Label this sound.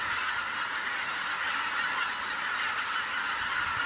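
goose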